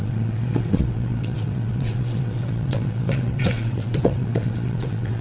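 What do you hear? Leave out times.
Tarot cards being slid and laid down on a table, giving scattered light clicks and soft brushes, over a steady low background hum.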